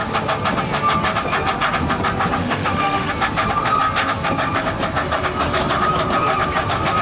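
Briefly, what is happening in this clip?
Narrow-gauge steam train running, its passenger cars clicking and rattling over the rail joints.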